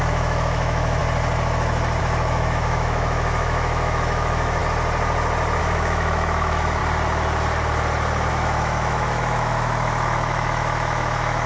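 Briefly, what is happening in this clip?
Eicher three-cylinder diesel engine running steadily while driving a 30 kVA three-phase generator under a water-bath load test.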